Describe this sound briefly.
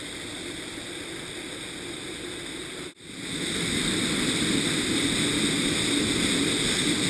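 Mountain torrent rushing through a narrow rock gorge, a steady low rumble of water.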